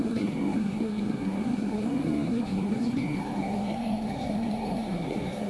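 A motor running steadily with a low, even hum.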